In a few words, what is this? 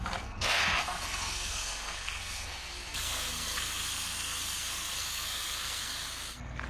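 aerosol can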